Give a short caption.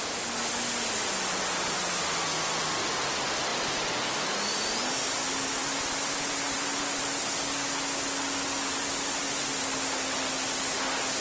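Onboard sound of a Parkzone P-51 RC foam plane in flight: the electric motor and propeller whine over heavy wind rush.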